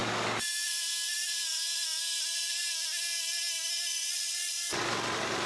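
Portable band sawmill's engine running as the band blade cuts along an ash log. Less than half a second in, the sound switches abruptly to a thinner, higher, even whine with the low rumble gone. The fuller noise comes back near the end.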